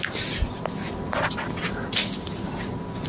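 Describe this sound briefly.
Puppies scampering and play-fighting on a laminate floor: scattered light ticks and taps of claws.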